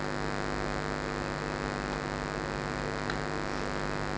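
Steady electrical mains hum and buzz with a stack of evenly spaced overtones, and a few faint clicks.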